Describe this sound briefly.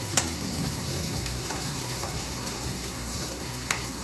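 Minced garlic sizzling steadily as it fries in hot fat in a nonstick pan, stirred with a spatula, with a scattering of sharp clicks as the spatula knocks against the pan.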